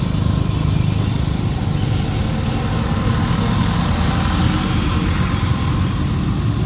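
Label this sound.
vehicle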